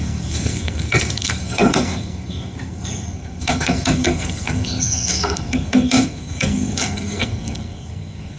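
Scattered light clicks and knocks at irregular moments, some in quick clusters, over a faint low hum.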